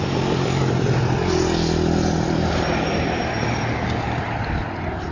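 A motor vehicle driving past on the street: its engine note grows louder to a peak about one and a half seconds in, then drops slightly in pitch and fades away, over steady traffic noise.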